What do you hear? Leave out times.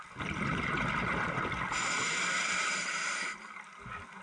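A diver breathing underwater through a regulator.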